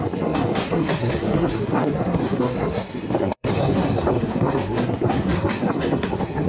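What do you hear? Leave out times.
Godavari Express passenger train running, heard from on board, with a continuous dense clatter of wheels on the rails.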